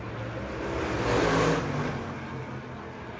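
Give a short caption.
ISMA supermodified race cars, open-wheel oval cars with big-block V8 engines, lapping the track. Their engine noise swells and fades repeatedly as cars come past the grandstand.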